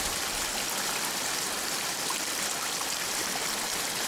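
The Duerna River flowing, a steady even sound of running water.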